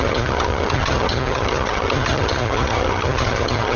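Computer keyboard keys pressed over and over in quick, uneven clicks: Ctrl+V keystrokes pasting the same text repeatedly.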